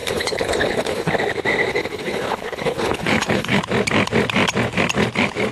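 Bow drill being worked: the cedar spindle squeaks and squeals in a quick, even rhythm of back-and-forth bow strokes, several a second. Much of the friction is at the dry top bearing block rather than on the fire board.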